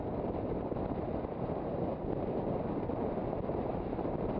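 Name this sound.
motorcycle wind noise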